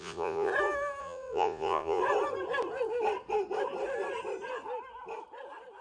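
Dog howling in alarm at a fake tiger pushed toward it: a long drawn-out note, then a rapidly wavering howl that fades and cuts off just before the end.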